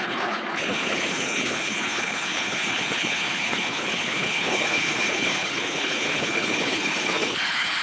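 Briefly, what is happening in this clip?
Jet noise from F/A-18 Hornets' twin turbofan engines: a steady rush with thin high whine tones.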